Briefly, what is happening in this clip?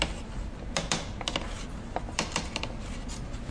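A cleaver slicing through a rolled egg omelet.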